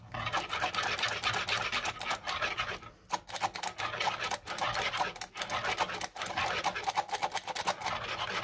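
Metal hand flour sifter clicking rapidly as it is worked over the bowl, while a wire whisk scrapes and stirs the flour into the egg-and-melted-butter mixture. There is a brief pause about two and a half seconds in.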